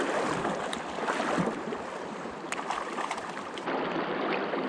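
Steady rush of a shallow, rocky creek flowing past a wader's legs.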